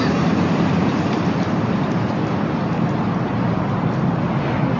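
A truck driving away, its engine hum fading over the first couple of seconds and leaving a steady road-and-traffic hiss.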